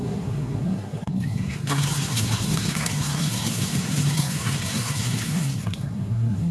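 Tap water pouring into a basin of water with vegetables in it, a steady splashing hiss that starts about one and a half seconds in and eases off about five and a half seconds in.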